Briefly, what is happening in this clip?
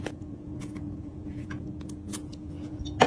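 Scattered clicks and taps from handling a portable label printer over a faint steady hum.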